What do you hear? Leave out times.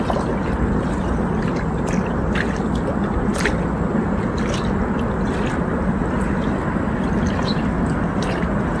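Small river waves lapping at the shore over a steady low rumble, with faint, scattered light splashes and clicks.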